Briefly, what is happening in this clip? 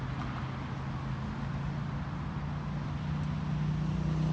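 Kawasaki ZX-6R inline-four sport-bike engine idling.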